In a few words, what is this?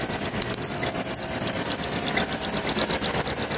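drive belt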